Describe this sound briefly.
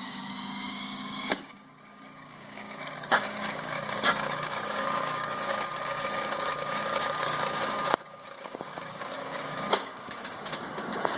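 A 1903 Century 2 hp single-phase induction motor starting and running.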